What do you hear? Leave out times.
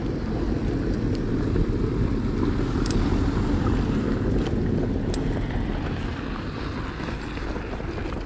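Riding a bicycle: wind buffeting the microphone over the steady rush of the tyres rolling on the path.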